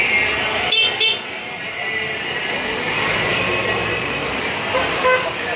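Vehicle horns honking in two quick double beeps, a higher-pitched pair about a second in and a lower-pitched pair near the end, over steady street traffic and crowd noise.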